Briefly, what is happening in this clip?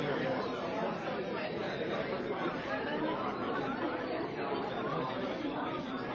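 Crowd chatter: many people talking at once in a steady, overlapping babble of conversation, with no single voice standing out.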